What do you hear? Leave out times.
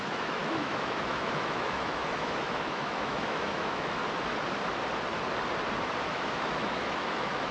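Steady rushing of a fast-flowing river.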